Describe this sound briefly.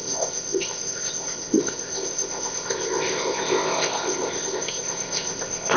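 Steady high-pitched trill of a cricket, pulsing rapidly and evenly, with scattered soft chewing and mouth clicks from someone eating a sandwich.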